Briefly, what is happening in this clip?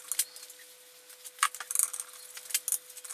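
Light knocks and clicks of wooden boards being handled and set against each other on a workbench, with quieter scraping and tapping between as glue is brushed and squeezed onto their edges. A faint steady hum runs underneath.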